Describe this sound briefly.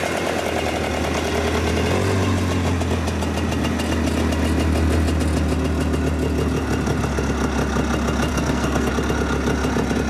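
Starcraft 6x6 ATV's small engine running as it is driven, a steady low drone.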